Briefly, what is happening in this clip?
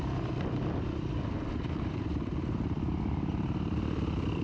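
Dirt bike engine on a trail ride, heard from the rider's own bike, running steadily as the throttle is worked.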